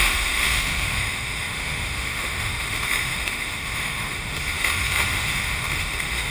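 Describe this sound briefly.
Hobie 21SE catamaran hulls cutting through choppy water at speed: a steady rush and hiss of wash and spray, mixed with wind.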